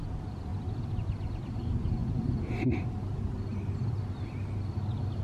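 Wind noise on the microphone, with faint bird chirps above it. About two and a half seconds in comes one short, loud call that falls in pitch.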